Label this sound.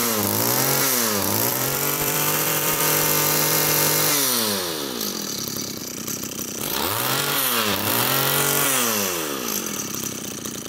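brush cutter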